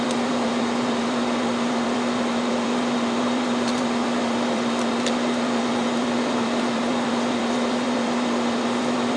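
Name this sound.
machinery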